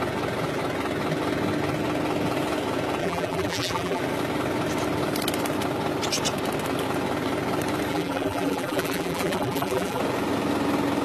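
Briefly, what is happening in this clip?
Isuzu NPS truck's diesel engine idling steadily, heard from inside the cab.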